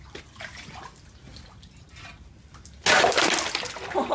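A thin sheet of ice over shallow water gives a few faint clicks and crackles. About three seconds in it breaks with a sudden loud crash of ice shattering and splashing into the water, which dies away over about a second.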